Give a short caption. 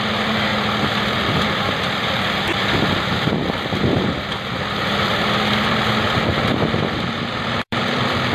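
Engine-driven portable rice thresher running steadily, its engine note wavering slightly in pitch under a rough noise of stalks going through the threshing drum.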